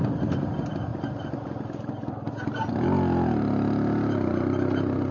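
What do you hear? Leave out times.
A motor vehicle's engine running steadily.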